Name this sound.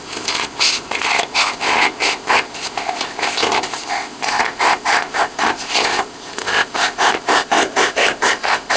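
scissors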